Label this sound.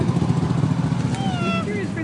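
car engine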